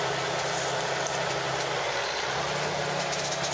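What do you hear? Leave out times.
Tractor engine running steadily under a broad hiss.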